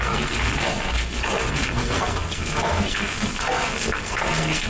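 Spatula stirring and scraping in a large wok on a wood-fired stove, in quick irregular strokes over a steady low hum.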